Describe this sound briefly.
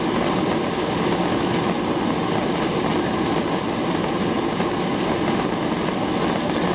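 Boeing 737-800's CFM56-7B jet engines at high thrust, heard from inside the cabin during the takeoff roll as one steady, loud, even noise.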